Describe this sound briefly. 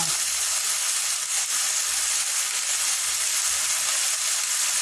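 Bone-in pork chops frying in an electric multicooker pan: a steady, even sizzle throughout.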